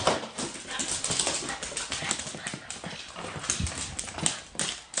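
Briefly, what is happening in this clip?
Two dogs play-wrestling on a wooden floor: a busy clatter of claws clicking and skittering on the boards, with scuffling and short dog vocal sounds mixed in.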